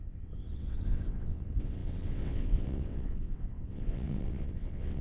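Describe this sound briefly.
Wind rushing over the microphone of a camera carried in flight on a tandem paraglider: a loud, low rumble of buffeting that swells and eases in gusts.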